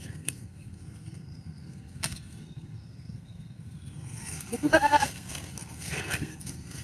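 A goat bleats once about four and a half seconds in, a short quavering call, followed by a fainter second call, over a low steady background rumble.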